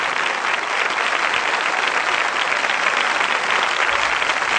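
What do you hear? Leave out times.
Theatre audience applauding, a dense and steady clapping.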